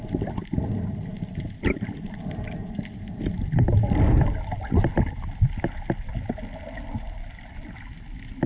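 Muffled water movement heard through a waterproof camera housing: a low rumble with scattered knocks and clicks, heaviest about three and a half to four and a half seconds in.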